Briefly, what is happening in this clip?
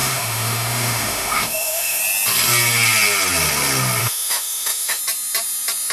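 Handheld rotary tool spinning against a circuit board at a pre-drilled mounting hole, its whine rising and falling in pitch.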